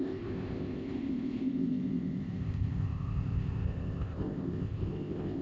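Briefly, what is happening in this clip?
Honda motocross bike's engine revving up and dropping back over and over as it is ridden hard round a dirt track, close to a GoPro camera on the bike.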